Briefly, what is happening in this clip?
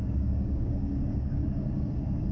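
Steady low rumble of engine and road noise inside a moving vehicle's cabin, with a faint steady hum.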